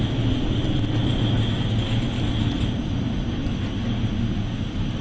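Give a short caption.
Ship ploughing through heavy storm seas: a steady, loud rumble with a low hum under a constant rush of wind and sea noise.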